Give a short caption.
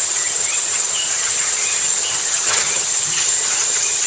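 Insects calling in a steady, unbroken high-pitched drone.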